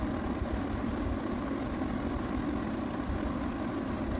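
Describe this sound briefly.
A steady low mechanical hum with a handful of faint clicks scattered through it.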